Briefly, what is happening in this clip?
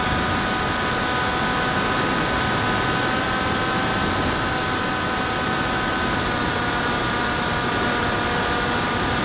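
Model airplane's motor and propeller running steadily, heard from the onboard camera as a constant whine over rushing wind.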